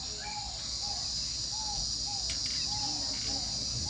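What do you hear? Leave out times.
Steady high-pitched drone of insects.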